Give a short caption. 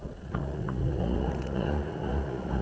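Citroën 2CV's air-cooled flat-twin engine running as the car pulls away and drives slowly along the street. A public-address announcer's voice is heard over it.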